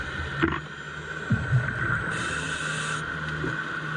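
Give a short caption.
A scuba diver breathing underwater through a regulator.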